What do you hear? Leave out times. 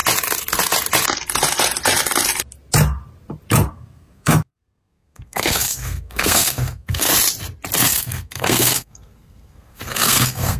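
Clay slime being squeezed, bent and pulled apart by hand.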